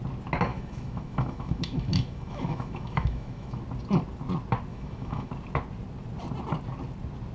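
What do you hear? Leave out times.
A wooden tamper packing chopped peppers down into a glass mason jar. It makes irregular soft crackles and thuds, with a few sharper knocks now and then.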